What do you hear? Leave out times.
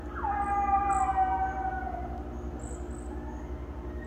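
A group of coyotes howling.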